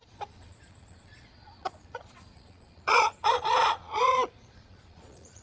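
A gamecock rooster crows once about two and a half seconds in: a loud four-part cock-a-doodle-doo whose last note is held and then drops away. Before it there are a few faint short clicks.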